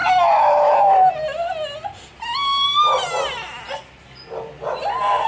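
A dog whining in three long, high, wavering whines, the last one falling in pitch, as it pushes in for attention.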